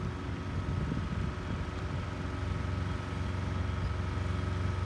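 An engine running steadily at a constant speed, with an even hiss over it and a thin steady whine.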